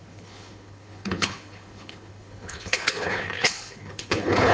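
A utensil knocks and scrapes against a stainless steel mixing bowl a few times. Then, near the end, an electric mixer's motor starts and runs loud and steady as it mixes flour into a mashed oat batter.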